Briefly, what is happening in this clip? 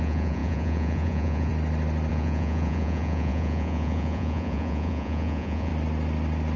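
Engine running steadily at a constant speed, driving the hydraulics of a HIAB 112 timber loader crane as its grapple lifts a bundle of logs.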